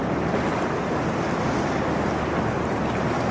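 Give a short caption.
Steady rush of a fast-flowing river running over riffles and rapids.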